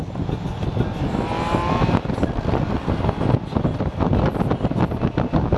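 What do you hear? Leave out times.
Wind buffeting the microphone and road noise from a BMW K1600GTL touring motorcycle riding at road speed.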